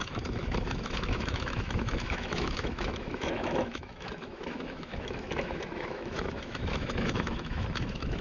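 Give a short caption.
Mountain bike descending a rocky downhill trail, its tyres and frame rattling and crunching over loose rock, with wind buffeting the microphone.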